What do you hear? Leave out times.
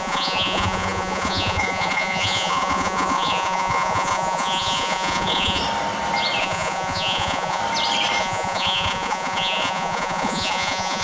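Wind chimes ringing in the breeze, with long ringing tones.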